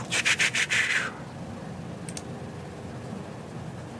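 A scratchy rub lasting about a second near the start, then a faint double click about two seconds in from a computer mouse selecting an item. The rest is low room hum.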